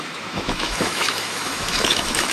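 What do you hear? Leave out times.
Small, shallow stream running over shale, with scattered splashes and sharp knocks.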